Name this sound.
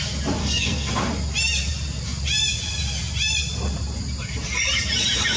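animal calls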